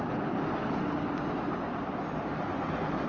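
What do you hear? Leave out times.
Steady rumble of distant engines, an even noise with a faint hum held at one pitch underneath.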